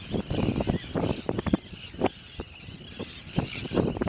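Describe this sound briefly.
A flock of terns calling, many high calls overlapping into a continuous chatter over a feeding frenzy.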